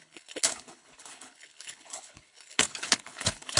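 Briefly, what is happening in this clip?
Machete blade chopping into green bamboo poles.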